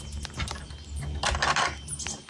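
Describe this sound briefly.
A hand tool working dirt on a trail: crunching scrapes and chops into the soil.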